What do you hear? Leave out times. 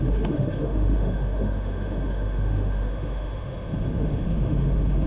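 Underwater ambience recorded in a camera housing: a low, crackling, bubbling rumble that swells and fades, over a constant deep hum and faint steady high whine.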